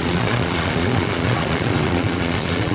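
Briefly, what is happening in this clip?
Fals-type freight hopper wagons rolling past close by, their wheels clattering steadily over the rail joints.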